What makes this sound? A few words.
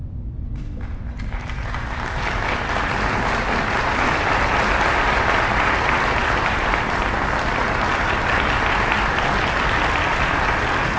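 applause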